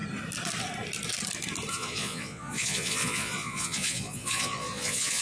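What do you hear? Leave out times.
Cast net rustling in several short bursts as it is shaken out and gathered up by hand.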